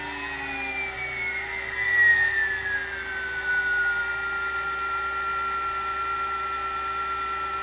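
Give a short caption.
Huanyang water-cooled CNC spindle, driven by a VFD, slowing down.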